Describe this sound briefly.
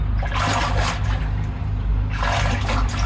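Lake water splashing and trickling in about five short bursts as a person at a boat's swim ladder moves in the water, over a steady low rumble.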